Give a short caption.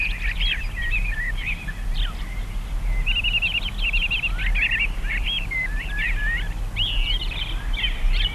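Small birds chirping and singing almost without pause, many short quick notes that rise and fall, with a faint steady low hum beneath.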